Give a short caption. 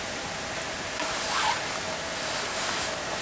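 Small twig fire in a stone ring crackling, with four sharp pops over a faint steady hiss.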